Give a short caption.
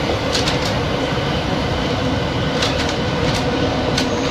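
Tokyo Metro 1000-series subway train running through a tunnel, heard from inside the car: a steady rumble with a held hum throughout.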